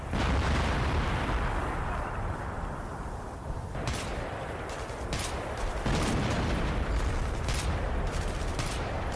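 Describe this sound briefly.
Battle sounds: rapid gunfire in single shots and bursts.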